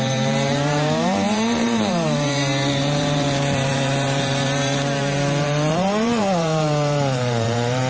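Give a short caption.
Chainsaw cutting through a softwood log in three cuts.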